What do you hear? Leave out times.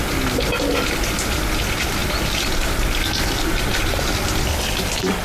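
Hot water running from a samovar's tap into a porcelain teapot.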